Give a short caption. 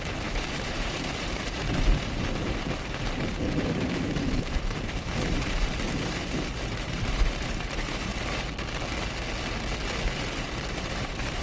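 Heavy rain on a moving car, heard from inside the cabin as a steady wash over road and engine noise, with a few brief thumps.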